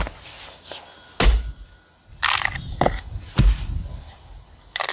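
An axe strikes a block of wood with one sharp crack about one and a half seconds in, followed by several shorter cracks and knocks as the wood splits apart along its wind-shake separation.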